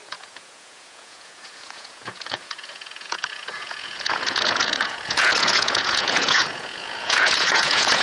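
Haro Extreme X2 mountain bike ridden downhill with a handheld camcorder: scattered clicks and rattles at first, then rushing wind and tyre noise with rattling, in two loud surges about four and a half and seven and a half seconds in as the bike picks up speed on the trail and wooden ramp.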